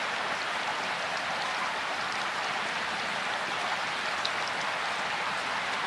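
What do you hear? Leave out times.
Steady rain sound: an even hiss with faint, scattered drop ticks, unchanging throughout.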